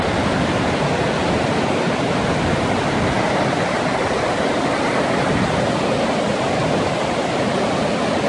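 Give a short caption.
Låtefossen, a twin waterfall in heavy flow, with a steady, dense rush of falling water that stays even throughout.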